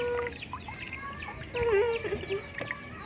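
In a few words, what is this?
chicken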